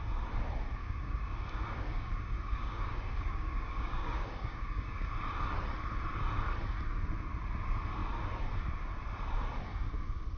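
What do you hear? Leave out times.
Wind rushing over a handlebar-mounted action camera's microphone on a fast downhill bicycle ride: a steady low rumble.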